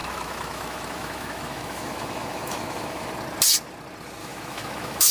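Compact tractor engine idling steadily. Two short, loud hisses break in, one about two-thirds of the way through and one near the end.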